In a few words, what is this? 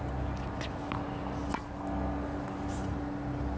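ambient noise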